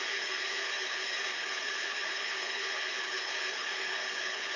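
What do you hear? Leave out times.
Metal lathe turning the outside of a ductile iron blank, with a steady machining noise of the tool cutting the spinning part.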